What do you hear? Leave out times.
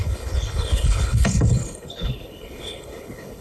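Songbirds chirping and singing in spring forest over a low, uneven rumble.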